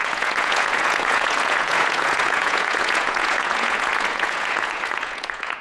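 Audience applauding: a dense mass of clapping that starts suddenly and thins out near the end.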